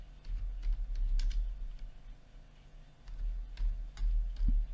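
Computer keyboard keystrokes, slow and uneven, as a word is typed, over a low hum.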